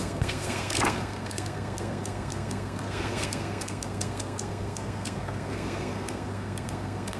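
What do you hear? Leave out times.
Pages of a paperback art booklet being leafed through by gloved hands: scattered small paper clicks and rustles, with a few louder page turns.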